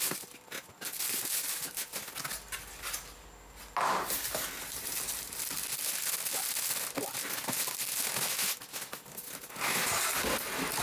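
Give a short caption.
Plastic packaging bags crinkling and rustling as wrapped parts are handled and pulled out of a cardboard box, with irregular sharp crackles and clicks throughout.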